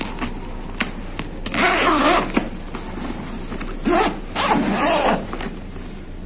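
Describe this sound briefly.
Zippers on a fabric backpack's pockets being pulled by hand: several short zipping strokes.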